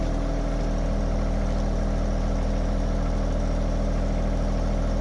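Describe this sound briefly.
John Deere 1025R compact tractor's three-cylinder diesel engine idling steadily.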